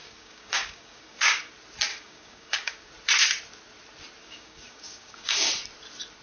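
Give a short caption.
Plastic tabs being snapped off a two-part plastic dinner candle mould: about nine sharp clicks at uneven intervals.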